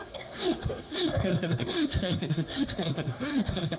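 A man laughing into a handheld microphone: a long run of short chuckles, one after another.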